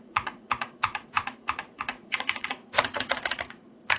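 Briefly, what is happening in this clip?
Fast typing on a compact mechanical keyboard fitted with Gateron optical linear switches, in runs of rapid key clacks broken by brief pauses. A faint steady hum sits underneath.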